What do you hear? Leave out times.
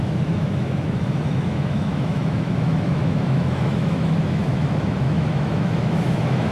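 MBTA Red Line subway train running along the platform.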